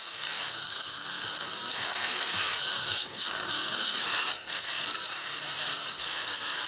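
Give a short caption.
Piezoelectric bone-surgery handpiece cutting the bony window for a sinus lift, with saline spray and surgical suction: a steady high hiss with a thin high whine and scattered small clicks.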